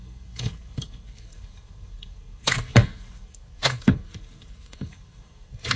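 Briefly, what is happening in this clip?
Clear slime being squeezed and pressed by hand in a steel bowl, giving sharp wet pops and clicks. They come irregularly and grow louder.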